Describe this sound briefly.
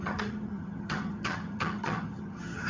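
A metal ladle and spatula knock and scrape against large enamelled cooking pots as a thick coconut-milk stew is stirred.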